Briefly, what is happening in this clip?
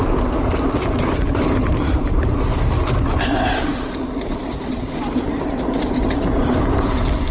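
Mountain bike ridden fast down a dirt trail, heard from a camera mounted on the rider: wind buffeting the microphone in a steady low rumble, tyres rolling over packed dirt and dry leaves, and frequent rattles and knocks as the bike goes over bumps.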